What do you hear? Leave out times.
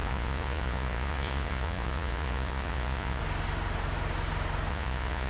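Tractor engine running steadily at idle.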